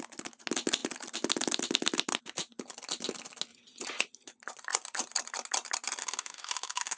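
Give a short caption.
Fingernails tapping and scratching on lipstick tubes: fast, dense runs of small clicks and scrapes, broken by a few short pauses.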